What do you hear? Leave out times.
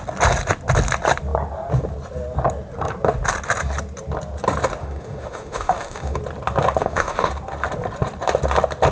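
Snack packaging rustling and crinkling as it is handled, with many small irregular clicks and crackles.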